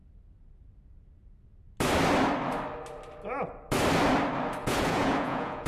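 Four rifle shots from an HS Produkt VHS-2 bullpup in .223 Remington. The first comes about two seconds in and the other three follow about a second apart, each ringing on in the small indoor range.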